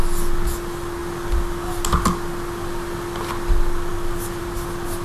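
Computer keyboard keystrokes, a few scattered clicks spread out with pauses between them, over a faint steady hum.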